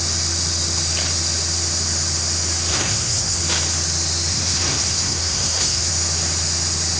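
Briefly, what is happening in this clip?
Steady chorus of insects: a continuous high buzz, with a steady low hum beneath it and a few faint clicks.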